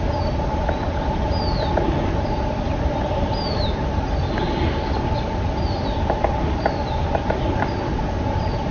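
Wild birds calling in short, high, falling chirps, about one a second. Irregular sharp taps come mostly in the second half, from the great spotted woodpecker pecking at the spruce trunk.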